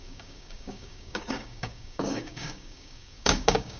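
Air fryer basket being pulled out of the fryer with light knocks and scrapes, then set down on a plastic cutting board with one loud clunk about three seconds in.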